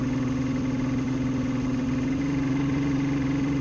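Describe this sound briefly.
Boat outboard motor running steadily at trolling speed.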